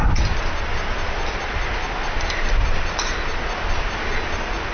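A few faint computer keyboard clicks as a word is typed, over a low steady hiss.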